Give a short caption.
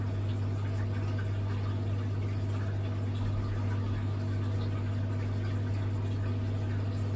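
1961 Hoover Keymatic 3224 washing machine running mid-cycle: a steady mains hum with water rushing and trickling in the tub.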